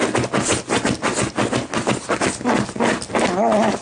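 Two beagles play-fighting: a quick, continuous run of scuffling noises, with a brief pitched vocal sound from the dogs about three and a half seconds in.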